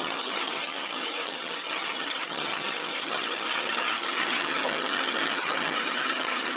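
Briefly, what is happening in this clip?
Automatic drinking-straw packing machine running: a steady, even mechanical whir, with an occasional faint sharper tick.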